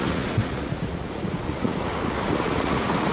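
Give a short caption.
Ocean surf.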